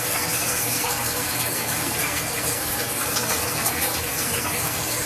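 A canary bathing in a shallow stainless-steel dish of water, dipping and flicking its wings: a continuous run of small splashes and drips. A steady low hum runs underneath.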